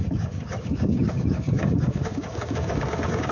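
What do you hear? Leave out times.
Small diesel water-pump engine being hand-cranked.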